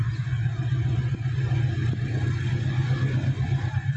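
Diesel locomotive of an approaching passenger train, its engine running with a steady, slightly pulsing low drone.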